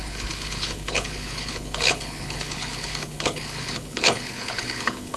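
A desk telephone being dialled, number by number: a series of faint mechanical clicks, with runs of quick ticks between about six louder clicks spaced unevenly.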